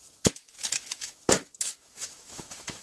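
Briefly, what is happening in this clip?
Irregular clicks, clinks and short rustles of hand work on a wooden workbench: a hand pop-rivet gun, loose steel pop rivets and a cast jack body being handled and set down while the jack's base plate is riveted on.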